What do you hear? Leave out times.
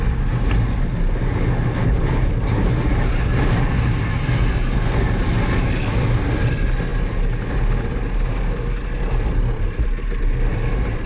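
Off-road vehicle engine running steadily as it rides along a dirt trail, loud, heard from the rider's onboard camera.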